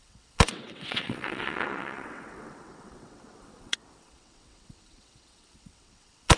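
Two single rifle shots from a custom AK in 7.62×39 built on an Arsenal SLR-107, fired about six seconds apart. Each is a sharp crack followed by a long rolling echo that fades over two to three seconds.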